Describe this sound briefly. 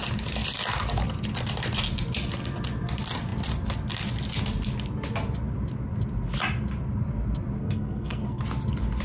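Foil wrapper of a Pokémon Shining Fates booster pack being torn open and crinkled.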